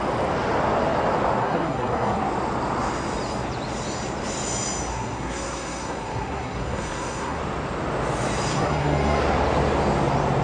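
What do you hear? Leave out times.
Diesel railcar approaching on a curve, its wheels squealing in repeated high-pitched bursts.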